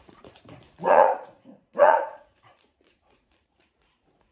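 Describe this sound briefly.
Beagle play-barking at another dog: five short, loud barks spread over the stretch.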